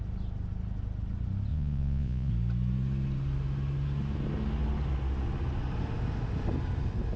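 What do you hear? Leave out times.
City street traffic heard from a moving car: a steady low road and wind rumble.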